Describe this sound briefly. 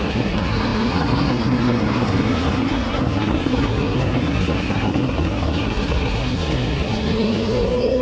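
Yamaha R6's inline-four engine pulling at steady mid-range revs while riding.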